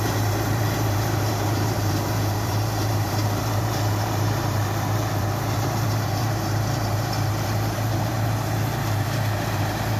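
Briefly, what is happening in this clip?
Bizon combine harvester's diesel engine and threshing machinery running steadily under load while it harvests grain: a continuous low drone with no breaks.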